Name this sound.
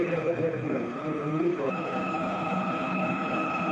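machine whine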